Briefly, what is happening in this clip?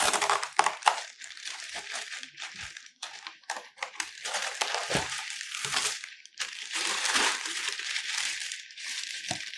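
Plastic wrapping crinkling and rustling as a plastic-wrapped stand is unstrapped and lifted out of a foam-lined carry case.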